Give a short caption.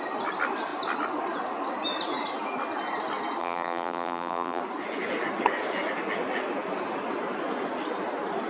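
Several songbirds singing.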